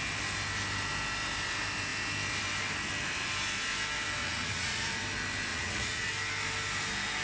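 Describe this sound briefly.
WEMA Conquest automatic wood-turning lathe running steadily, cutting a square wooden blank down to a round cylinder, with a constant low hum under a thin steady high tone.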